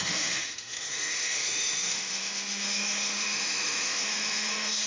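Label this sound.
juicer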